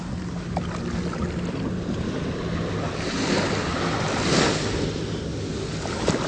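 Small waves washing up onto a sandy beach, one wash building to its loudest about three and a half to four and a half seconds in, with wind rumbling on the microphone.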